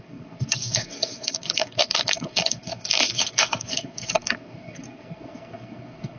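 Foil wrapper of a 2017 Panini Unparalleled Football trading-card pack being torn open and crinkled: a dense run of sharp crackles lasting about four seconds.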